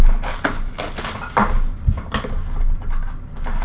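Hands handling and opening a sealed Upper Deck Clear Cut hockey card box: scattered light clicks, taps and rustles of cardboard and packaging.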